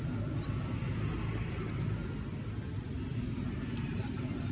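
Steady low rumble of motor-vehicle traffic and engines running nearby, with two faint clicks about two seconds apart.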